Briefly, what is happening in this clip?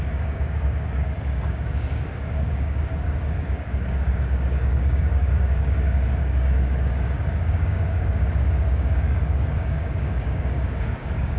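Approaching Norfolk Southern diesel locomotive: a steady low engine rumble that slowly grows louder as the train nears.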